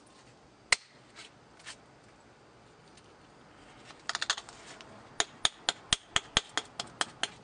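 A knapping tool clicking against the edge of a Buffalo River chert slab: a few scattered sharp clicks, then from about halfway a steady run of sharp clicks, about four a second.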